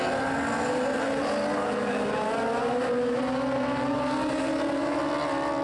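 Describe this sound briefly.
A pack of dwarf race cars, their motorcycle engines revving hard.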